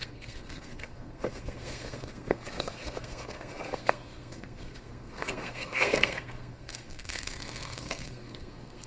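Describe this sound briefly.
Plastic shrink wrap being torn off a deck of playing cards and crinkled in the hands, mixed with cards being handled.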